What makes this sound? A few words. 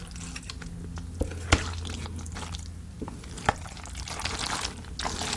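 noodle stirring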